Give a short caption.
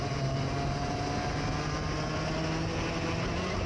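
Racing kart engine on a flying lap, its pitch climbing slowly along each straight.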